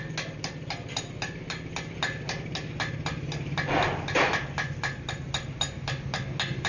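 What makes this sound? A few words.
chipping hammer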